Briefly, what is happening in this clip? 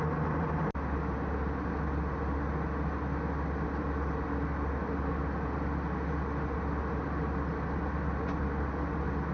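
Steady in-flight cabin noise of an Airbus A319: the drone of the jet engines and rushing airflow.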